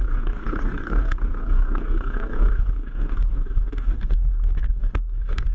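Dirt bike engine running under heavy wind rumble on a helmet camera's microphone, starting about a third of half a second in. In the second half come a run of sharp knocks and clatters as the bike goes down a steep rocky slope.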